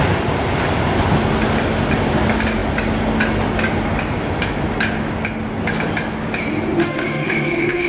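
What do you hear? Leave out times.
A Class 31 diesel-hauled Network Rail test train runs into the station, its coaches rolling past with a heavy rumble. Later the wheels click over the rail joints and steady squealing tones set in as the train slows.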